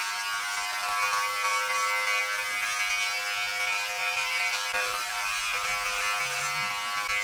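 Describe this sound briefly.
Philips BodyGroom 7000 body groomer's trimmer running with a steady buzz while it cuts chest hair through its 5 mm comb guard.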